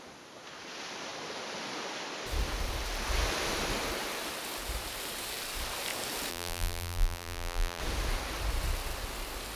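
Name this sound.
ocean waves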